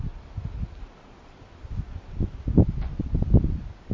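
Wind buffeting the microphone in low, irregular rumbling gusts, growing louder in the second half.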